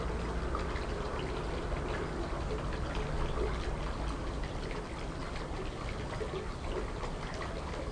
Ein Tag an meinem Fenster - 2020-03-24